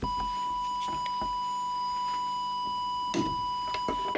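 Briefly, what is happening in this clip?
Steady single-pitched test tone from an audio oscillator, the modulating tone for setting a CB radio transmitter's FM deviation.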